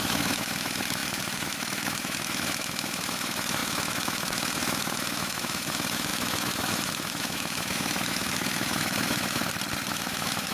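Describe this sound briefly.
1946 Maytag 72D twin-cylinder two-stroke stationary engine running steadily.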